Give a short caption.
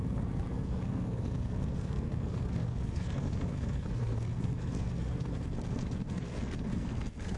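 Truck engine running and tyre noise heard from inside the cab while driving on a muddy dirt road, the engine note stepping up and down a few times as the speed changes.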